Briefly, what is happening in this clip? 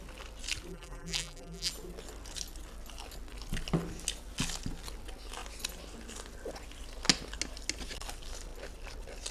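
Two people biting into and chewing fried egg cutlets close to the microphone: irregular crunches and mouth sounds, with a few sharper crunches standing out.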